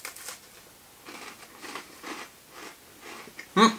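A person chewing a small cream-and-cocoa sandwich biscuit, with soft crunchy chews every half second or so. Near the end there is a short hummed 'mm' from the eater.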